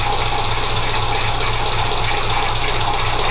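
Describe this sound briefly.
BMC 2.2 four-cylinder diesel engine idling steadily, heard close up at the rocker cover, with a fast, even running rhythm.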